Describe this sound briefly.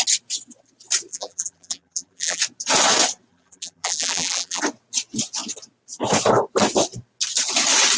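Paper rustling and crackling as the pages of a handmade journal are handled and turned, in short, irregular bursts with brief silent gaps.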